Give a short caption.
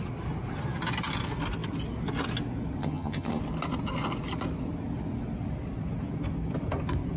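Coca-Cola drink vending machine dispensing a plastic bottle.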